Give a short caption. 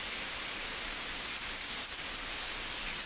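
Songbirds chirping and trilling outdoors: many short high calls, quick trills and whistled sweeps, overlapping at random over a faint steady hiss.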